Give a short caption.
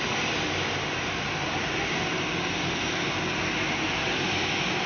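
Boeing 767 twin jet engines running steadily at taxi power: a continuous jet hiss and hum.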